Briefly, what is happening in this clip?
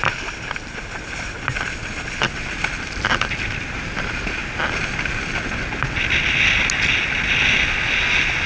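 Skis or snowboard sliding over packed snow.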